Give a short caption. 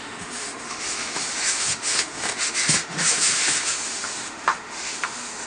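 Cardboard carton and polystyrene foam packing being handled and lifted out by hand.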